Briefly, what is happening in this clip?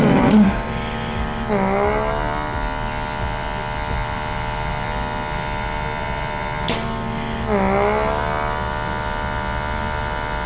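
Small battery-powered pore suction vacuum (blackhead remover) running with a steady electric hum. Several times its pitch briefly sags and recovers as the nozzle grips and releases the skin of the nose.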